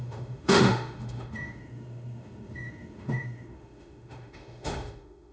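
Microwave oven running with a steady low hum while it melts butter, with a loud clunk about a second in, three short high beeps, and a few knocks. The hum stops shortly before the end.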